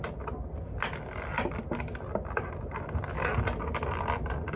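Clear plastic Funko Pop packaging insert being handled and flexed, crinkling and rustling with scattered sharp clicks, the loudest about a second in.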